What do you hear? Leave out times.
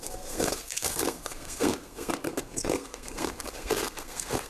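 Close-up crunching of packed crushed ice being bitten and chewed: a quick, steady run of crisp crunches.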